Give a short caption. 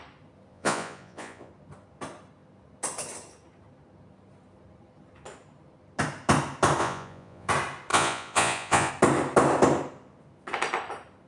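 Hammer blows on the bed's frame.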